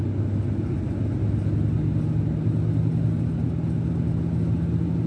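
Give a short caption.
Scania K410 coach's DC13 inline-six diesel running at a steady highway cruise, heard inside the upper deck: a constant low drone over road noise.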